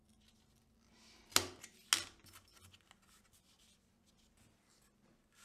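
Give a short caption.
Small craft parts and tools handled on a cutting mat.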